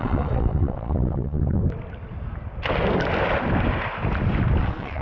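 Sea water splashing from people jumping off a boat. About three seconds in there is a sudden loud, close splash as the camera goes into the water with a second jumper. Wind rumbles on the microphone throughout.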